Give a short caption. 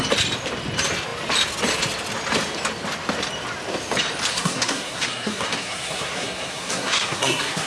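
Cuyahoga Valley Scenic Railroad stainless-steel passenger cars rolling slowly past, their wheels clicking over the rail joints.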